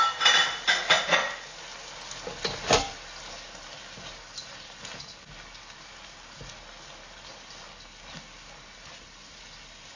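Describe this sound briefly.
Shredded carrot and chopped vegetables sizzling in a steel wok as they are stir-fried with a spatula, with small scrapes as they are turned.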